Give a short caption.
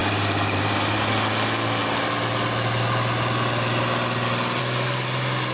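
Ford farm tractor's diesel engine under full load pulling a weight-transfer sled.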